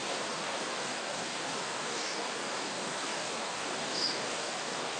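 Steady, even outdoor background hiss, with two brief high-pitched chirps about two seconds in and again two seconds later.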